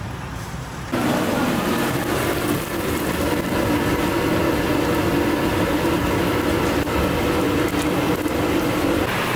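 Puri deep-frying in a kadai of hot oil: a loud, steady sizzle that starts abruptly about a second in, after quieter room noise, and eases near the end.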